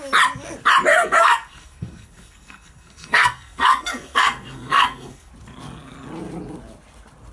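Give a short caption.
Small dogs barking while they play: sharp yappy barks in quick groups.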